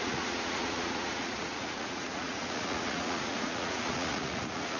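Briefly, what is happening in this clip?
Swollen river in flood after heavy monsoon rain, white water rushing and churning in a steady roar.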